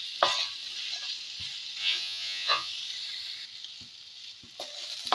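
Spatula stirring and scraping spices and garlic frying in oil in a wok, over a steady sizzle. A few sharper scrapes of the spatula on the pan stand out; the sizzle eases briefly near the end.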